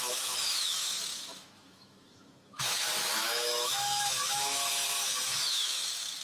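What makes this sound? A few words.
hammer drill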